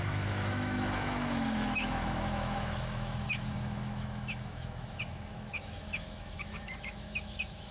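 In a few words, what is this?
bulbul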